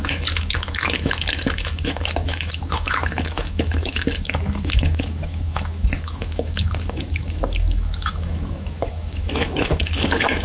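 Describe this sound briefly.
Close-miked chewing of raw tuna sashimi.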